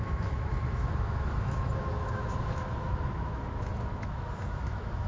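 Steady low rumble of nearby road traffic and vehicles, with a faint steady hum running through it.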